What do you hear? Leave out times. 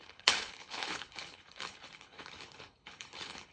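Clear plastic wrapping crinkling and rustling in irregular bursts as it is handled and pulled free of sticky tape.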